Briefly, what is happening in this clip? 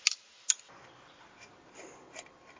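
Clicks and light scraping of metal parts being handled on a stainless steel submersible pump as its mesh intake grate and cable guard are worked loose and slid up the body.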